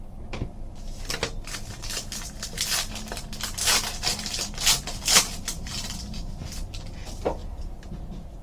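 Foil trading-card pack being torn open and crinkled in the hands, then cards slid out: a run of sharp crackles, loudest about three and a half to five and a half seconds in, with a single click near the end.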